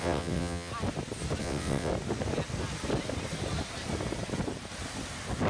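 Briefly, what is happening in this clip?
Strong wind buffeting the microphone over waves breaking on a lakeshore, with faint distant shouts from people in the water.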